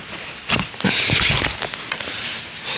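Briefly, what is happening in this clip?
Irregular rustling and scraping of a climber going up a bamboo sigai climbing pole lashed to a tree trunk: hands, body and gear rubbing on bamboo and bark and brushing leaves, with a few sharp knocks.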